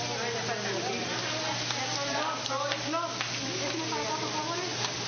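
Pupusas sizzling on a large flat-top griddle: a steady, even hiss throughout, with voices in the background and a low steady hum.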